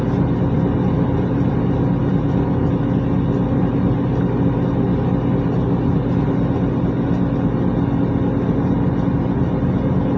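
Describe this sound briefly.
Steady hum of a bathroom exhaust fan running.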